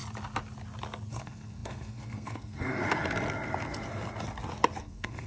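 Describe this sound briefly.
Hands rummaging through a soft tool bag.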